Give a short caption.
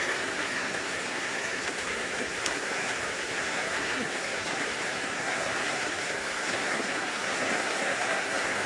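Shallow mountain stream running over a rocky bed: a steady rush of water.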